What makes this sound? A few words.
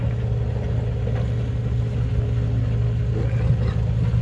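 wheel loader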